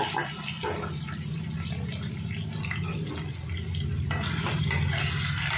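Taro root slices frying in hot oil in a steel kadhai, a steady sizzle, with a spatula knocking and scraping against the pan as they are stirred; a few sharp knocks come right at the start. A steady low hum runs underneath.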